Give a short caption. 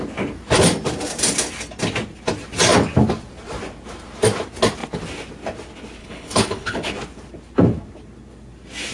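A sheet of 5/8" drywall scraping and bumping against the ceiling framing and the sheet already hung as it is lifted overhead and pushed into position.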